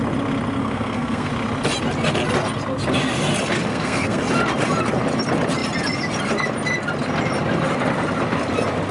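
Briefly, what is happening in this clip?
Diesel engines of a Volvo EC210B crawler excavator and a dump truck running steadily under load.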